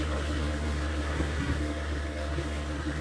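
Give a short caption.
Boat engine running at a steady pace with a deep, even hum, and water rushing past the hull.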